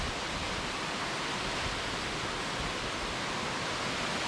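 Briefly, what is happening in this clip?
Steady rush of white water from river rapids.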